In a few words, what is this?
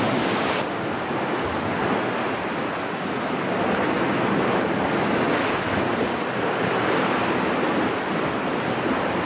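ocean waves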